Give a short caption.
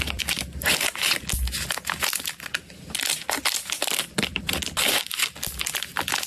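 Small clear plastic bags crinkling and rustling in the hands, with many small plastic clicks and taps. The crinkling comes in several heavier bursts.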